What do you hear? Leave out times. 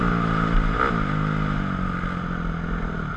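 2004 Honda CRF250R's four-stroke single-cylinder engine revving up and falling off again and again as the rider works the throttle around a dirt track.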